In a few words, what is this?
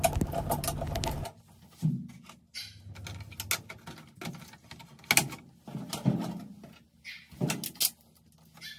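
hand tools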